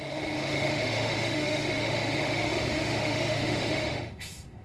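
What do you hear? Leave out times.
Sound module of a Lilliput model track-tamping machine playing a tamping cycle over its idling diesel sound.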